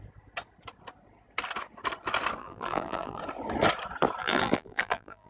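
Stunt scooter rattling and clattering on concrete pavement: a few light clicks, then wheels rolling and the metal deck knocking, with several loud, sharp clacks about three and a half to four and a half seconds in.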